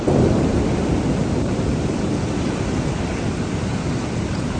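Thunderstorm recording: a low rumble of thunder swells about a third of a second in and slowly fades, over a steady hiss of heavy rain.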